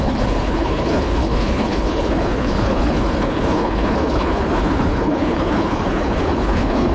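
Norfolk Southern freight train cars rolling past, a loud, steady rumble and rattle of steel wheels on the rails.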